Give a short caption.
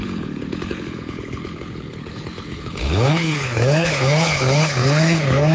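Stihl MS 881 two-stroke chainsaw sawing through a thick tree trunk.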